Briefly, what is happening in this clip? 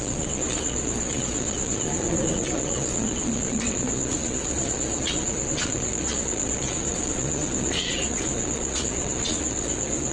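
Crickets chirping in a steady high-pitched trill, with a few scattered light clicks.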